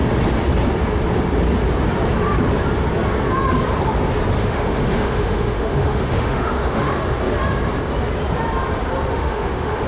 Having accompanied a friend to the train, I did a short recording with a Zoom H2n in surround mode as lots was happening: a large group of people with kids were waiting for a different train, a local one going to villages around the city. Kids were shouting and throwing firecrackers at each other. Once their train arrives, they climb in and the soundscape gives in to the more mechanical noises of the trains and signals (departing carriages, a locomotive passing by etc.)